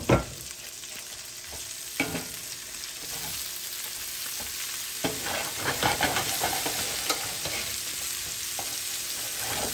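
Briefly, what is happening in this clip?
Sliced onions and scallions sizzling in hot rendered bacon fat in a stainless steel skillet, stirred with a metal spoon that scrapes and knocks against the pan.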